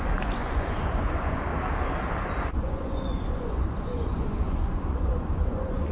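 Outdoor ambience with a steady low rumble and birds calling: small high chirps here and there, and a low, wavering call repeating from about three seconds in.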